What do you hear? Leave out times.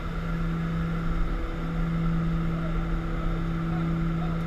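Short Skyvan's twin turboprop engines droning steadily at one constant pitch inside the cabin, with wind rushing through the open rear ramp.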